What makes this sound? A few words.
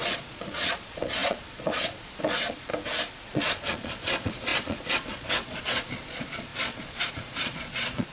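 hand plane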